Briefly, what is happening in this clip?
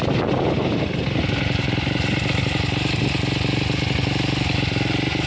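Off-road dirt bike engine running steadily at idle.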